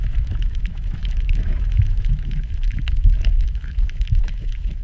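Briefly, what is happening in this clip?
Underwater water noise while snorkeling over a shallow reef: a steady low rumble of moving water, with many scattered faint clicks and crackles.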